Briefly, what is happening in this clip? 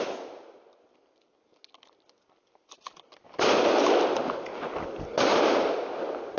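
Shotgun firing in a 3-gun stage.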